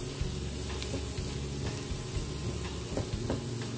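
Chopped greens and garlic sizzling in butter in a nonstick frying pan, stirred and scraped with a silicone spatula, with a steady frying hiss and scattered light ticks.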